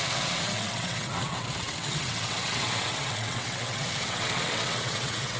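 Engines of several demolition derby cars running and revving together in a steady, dense din.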